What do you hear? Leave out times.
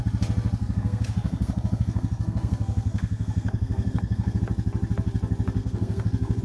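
ATV engine running steadily at idle: a fast, even pulse with no change in speed.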